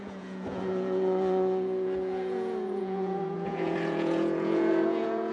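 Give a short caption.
Historic racing car engines on a circuit, several cars in turn, their engine notes sweeping down under braking and downshifts and rising again under acceleration.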